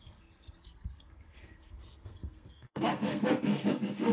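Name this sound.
saw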